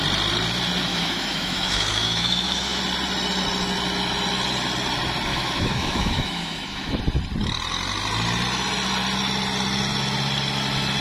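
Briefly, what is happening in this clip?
Kubota tractor's diesel engine working hard in deep mud, its pitch rising and falling again and again as the throttle is opened and eased.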